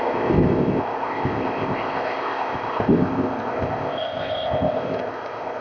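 Indian Railways DEMU power car approaching light along the track, a steady rumble of the train on the rails. A brief high wheel squeal comes about four seconds in.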